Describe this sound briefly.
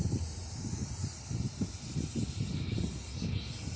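Garden hose spraying water onto a dog's wet coat: a steady hiss of water.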